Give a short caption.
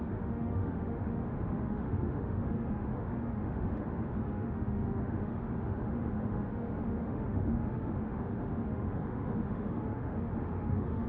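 Steady road and engine noise of a car driving at speed through a road tunnel, heard from inside the cabin, with a constant low drone.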